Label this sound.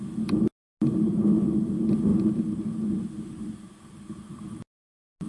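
rumble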